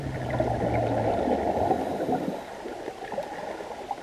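A burst of underwater bubbling with a low rumble, about two and a half seconds long, from a diver exhaling through a hookah regulator, over faint steady gurgling.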